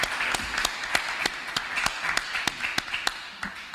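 Applause from a small audience and panel, many hands clapping, thinning out and dying away near the end.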